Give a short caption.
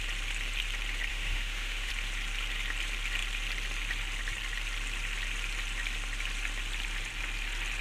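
Minced-meat balls browning in hot oil in a frying pan: a steady sizzle and crackle of the frying oil.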